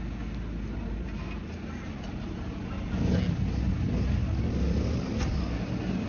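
A steady low engine-like rumble that grows louder about three seconds in, with a few sharp clicks and a brief high whistle near the end.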